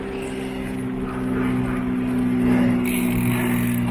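Ride noise from a road bike picked up by a handheld camera: wind rumble on the microphone with a steady low hum, which swells a little in the middle. A hiss comes in near the end.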